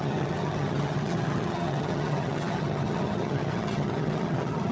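Steady in-cabin drone of a 2008 Hyundai Tiburon cruising at highway speed: a low engine and exhaust hum from its Magnaflow cat-back exhaust over a constant rush of tyre and wind noise.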